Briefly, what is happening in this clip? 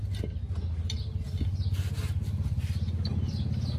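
Ratchet wrench clicking in short runs as nuts are turned on the front axle's leaf-spring U-bolts, with scattered metal tool clinks.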